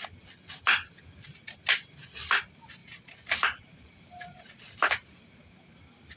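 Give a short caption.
A knife cutting thin slices of banana stem down onto a board: about a dozen sharp, irregular chops and taps. Crickets chirp steadily behind.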